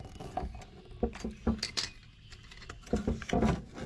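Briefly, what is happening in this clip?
Scattered light clicks, knocks and clinks of hands working at a mower battery's terminal, moving the negative cable and its terminal cover.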